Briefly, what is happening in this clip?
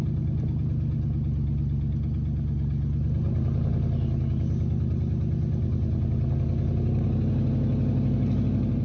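A vehicle engine running steadily at low revs while the vehicle creeps along.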